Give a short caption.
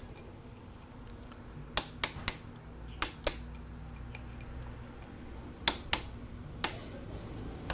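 Hammer striking a steel punch set against the slotted lower lock nut of a motorcycle steering head, driving the nut counterclockwise to loosen it. Sharp metallic taps come in quick groups of two to five, with short pauses between groups.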